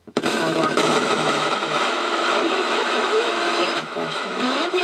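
Realistic SCR-3 boombox radio switched on about a third of a second in, giving a loud, steady hiss of static as it is tuned between stations, with faint traces of a broadcast under the noise.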